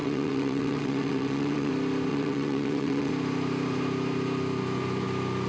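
Honda VFR800 VTEC's V4 engine held at a steady raised speed of about 4,000 rpm while in gear, during the gear-learning step of programming a gear indicator. Near the end the throttle is released and the revs drop quickly.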